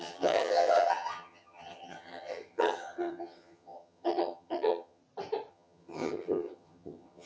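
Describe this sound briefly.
Young women laughing in repeated bouts.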